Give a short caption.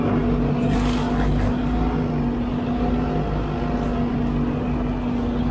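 Huddig 960C6 backhoe loader running steadily with its hydraulic brush-cutter head spinning, mowing roadside grass and brush: a constant machine hum with scattered sharp ticks of cut material and debris striking.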